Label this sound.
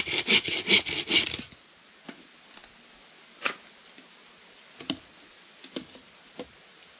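hand saw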